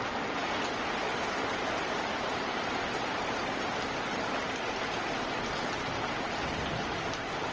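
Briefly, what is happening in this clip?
Heavy rain pouring down, a dense steady hiss of countless drops on leaves, roofs and ground, easing slightly over time.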